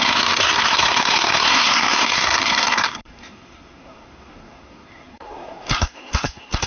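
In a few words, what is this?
power drill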